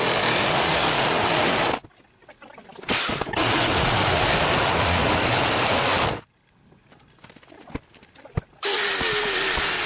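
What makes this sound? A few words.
jigsaw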